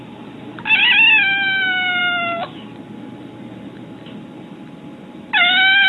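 Domestic cat meowing twice in long, drawn-out calls, each sliding slowly down in pitch. The first wavers at its start, and the second begins near the end.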